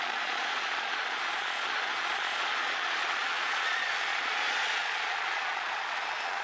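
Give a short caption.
Football stadium crowd cheering in a steady, loud roar.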